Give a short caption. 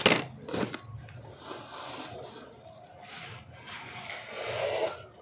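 Things and packaging being handled: rustling and scraping.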